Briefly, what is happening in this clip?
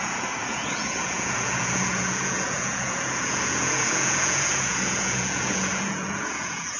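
Road traffic.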